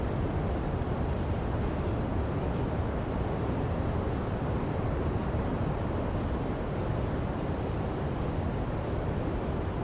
Valdivia, Chili - LCQA AMB PUNTA CURIÑANCO FOREST QUIET SOME BIRDS MS MKH MATRICED
This is a recording of a forest in the Área costera protegida Punta Curiñanco. I used Sennheiser MS microphones (MKH8050 MKH30) and a Sound Devices 633.
Provincia de Valdivia, Región de Los Ríos, Chile, 24 August 2022